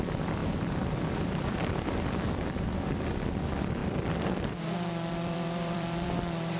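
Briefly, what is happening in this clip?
DJI Phantom quadcopter's four electric motors and propellers running in flight, a steady buzzing hum heard close up from its onboard camera, with wind on the microphone.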